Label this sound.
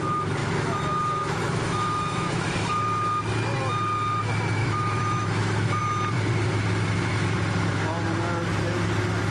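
reverse alarm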